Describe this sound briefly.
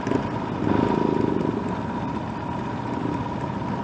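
Motorcycle engines running in slow traffic.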